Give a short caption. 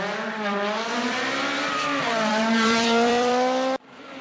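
Rally cars driven flat out on a tarmac stage, one of them a Mitsubishi Lancer Evolution, their engines revving hard and dropping back through gear changes and lifts, with tyres squealing. Several cars pass in turn, and the sound changes abruptly at each cut.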